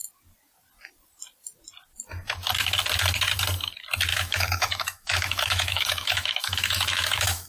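Fast typing on a computer keyboard in several quick bursts, after a couple of seconds of a few faint scattered key clicks.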